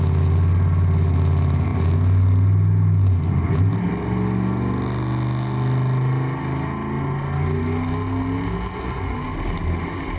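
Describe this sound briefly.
Turbocharged race pickup's engine, close up, revving up and down repeatedly.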